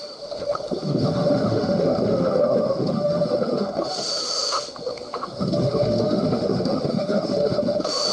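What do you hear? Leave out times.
Scuba breathing through a regulator, heard underwater.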